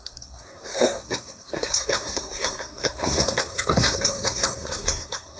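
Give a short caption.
Close-miked mukbang eating: chewing and slurping of kimchi and watery rice in irregular bursts, with light clicks of chopsticks and spoon.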